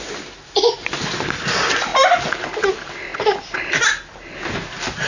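A baby laughing in short bursts, with the rustle of a newspaper being handled and a sharp paper click about one and a half seconds in.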